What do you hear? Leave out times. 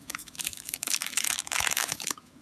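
Foil wrapper of an Upper Deck Portfolio hockey card pack crinkling and rustling in bursts as it is handled and opened.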